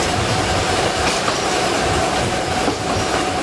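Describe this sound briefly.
Narrow-gauge (760 mm) train heard from an open passenger coach, its wheels running over the rails with a steady rolling noise and clickety-clack.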